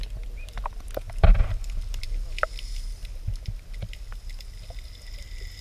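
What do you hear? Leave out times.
Water and housing noise from a GoPro in its waterproof case at and below the surface.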